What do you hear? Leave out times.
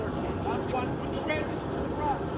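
Large drum fan running with a steady hum and rush of air.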